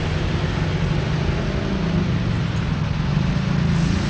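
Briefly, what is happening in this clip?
Steady low rumble of street traffic.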